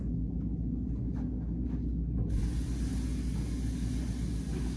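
A few faint knocks of a plastic bedpan being handled, then, about halfway through, a sink tap is turned on and water runs steadily into the sink.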